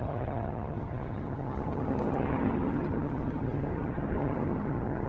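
Jet noise from a Bombardier Global 7500's twin GE Passport turbofans as the business jet climbs away: a steady, dense rumble that grows louder about one and a half seconds in.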